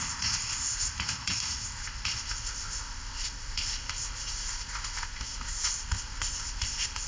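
Writing on a board: scattered sharp taps and short scratchy strokes, over a steady low mains hum.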